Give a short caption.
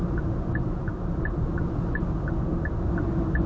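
Road noise inside a moving car: a steady low rumble of engine and tyres.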